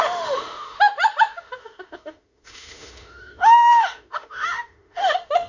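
Two women laughing and shrieking: short bursts of laughter broken by two long, high-pitched squeals, one about three and a half seconds in and one near the end.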